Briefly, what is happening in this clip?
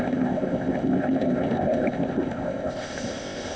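Scuba diver breathing through a regulator underwater: three short hisses on the inhale, and long bubbling rumbles as exhaled air streams out.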